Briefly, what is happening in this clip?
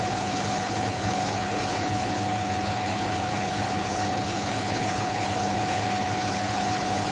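Steady hum and hiss with a constant high-pitched tone, unchanging and without any breaks.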